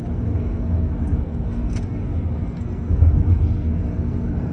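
Car driving, heard from inside the cabin: a steady low rumble of engine and road noise. A single sharp click comes about two seconds in.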